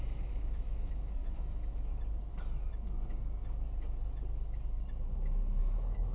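Low, steady rumble of traffic and the car's own engine heard from inside the cabin, growing louder about five and a half seconds in as a truck rolls alongside, with a few faint clicks.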